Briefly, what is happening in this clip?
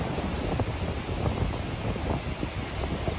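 Whitewater river rapids rushing steadily over boulders, a continuous loud rush of water.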